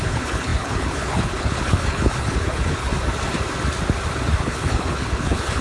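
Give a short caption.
Wind buffeting the microphone aboard a moving tour boat, a fluttering low rumble, with a faint steady hum of the boat's motor underneath.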